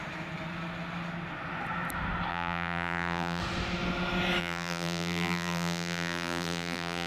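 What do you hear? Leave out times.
Several racing motorcycles accelerating down a track straight and passing close by at speed. Their engine notes grow louder, and several sound at once before dropping in pitch as the bikes go past.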